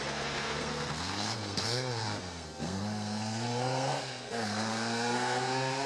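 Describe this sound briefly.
Škoda 130's rear-mounted four-cylinder engine driving up the road, its revs rising and dropping back again and again through the gear changes.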